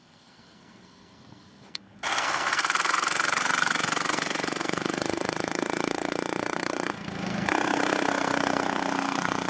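Small diesel engine of a homemade off-road kart running hard at high revs. It comes in suddenly loud about one and a half seconds in after a faint start, drops briefly about six and a half seconds in, then picks back up.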